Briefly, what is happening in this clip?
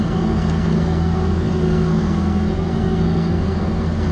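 Cat 305.5E mini excavator's diesel engine running steadily under working load, with a hydraulic whine that shifts in pitch now and then as the boom and bucket move. A couple of short sharp knocks come from the bucket digging in rocky ground.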